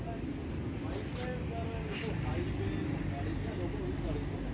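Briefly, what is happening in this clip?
Indistinct background voices over a steady low mechanical hum, with short bursts of speech now and then.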